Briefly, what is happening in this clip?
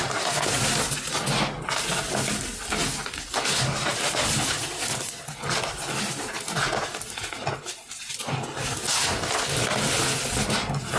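Hands rubbing, squeezing and sifting crushed powder and crumbs of powdery blocks mixed with glitter: soft gritty crunching and scraping with irregular sharp crackles.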